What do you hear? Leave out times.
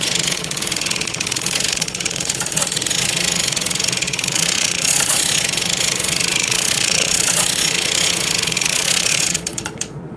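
A hand-cranked circular sock machine being turned.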